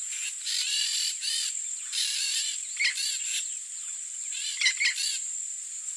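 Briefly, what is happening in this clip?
A steady high-pitched insect drone runs under many short, repeated chirping calls from small animals.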